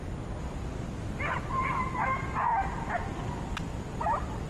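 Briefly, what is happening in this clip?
Hunting hounds barking and baying at a distance, in irregular bursts of short calls.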